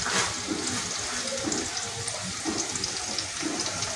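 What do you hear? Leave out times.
Chopped jute leaves cooking in a little boiling, nearly reduced water in a metal kadai: a steady sizzling hiss, with a few sharp clicks scattered through it.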